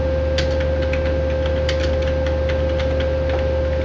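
Computer keyboard typing: an irregular run of key clicks, a few sharper keystrokes standing out, over a steady hum with a constant tone.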